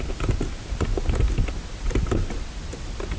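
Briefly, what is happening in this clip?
Typing on a computer keyboard: irregular key clicks at an uneven pace, over a low background rumble.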